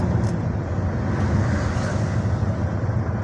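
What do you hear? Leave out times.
Steady engine and road noise heard from inside a moving vehicle's cab.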